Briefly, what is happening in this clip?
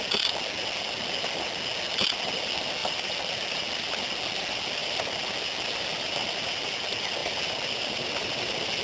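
Steady hiss of outdoor background noise.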